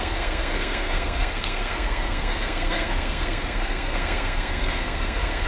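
Spirit box scanning radio frequencies, giving a steady rush of choppy radio static with no voice coming through.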